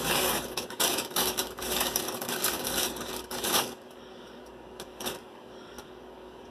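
Plastic food packaging rustling and crinkling as a bag of bread rolls is handled, in irregular bursts for about four seconds, with one more brief rustle a little later.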